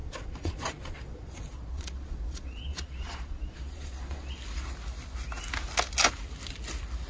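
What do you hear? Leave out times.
A knife blade cutting and tearing through a mat of moss, giving quiet scattered crackles and scrapes.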